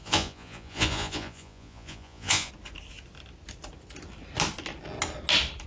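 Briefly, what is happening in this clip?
Plastic Happy Build Technic-style parts clicking and snapping as connector pieces and pins are pressed together and handled: an irregular run of sharp clicks, a few of them much louder.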